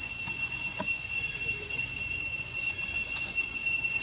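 Insects droning in a steady, high-pitched whine that holds one pitch throughout, with a few faint ticks from the leaf litter.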